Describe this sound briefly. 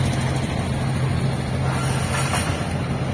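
Street traffic sound.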